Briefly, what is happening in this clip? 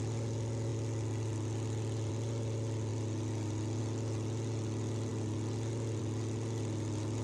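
Blown alcohol 484 Keith Black Hemi with a 14-71 Littlefield supercharger idling unevenly.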